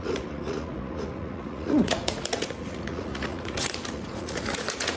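Crunchy corn snack being bitten and chewed: a run of sharp crunches, thickest from about two seconds in.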